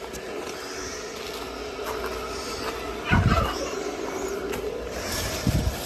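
A steady low background hum with faint rustling, broken by two soft low thumps from the phone being handled among cucumber leaves, one about three seconds in and one near the end.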